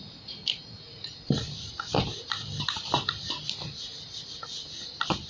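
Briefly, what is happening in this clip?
Wooden rolling pin rolling out a small ball of dough on a board: faint, irregular clicks and light knocks, over a faint steady hiss.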